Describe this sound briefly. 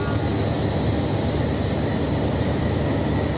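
ALCO-built WDM3A diesel locomotive's 16-cylinder engine running steadily.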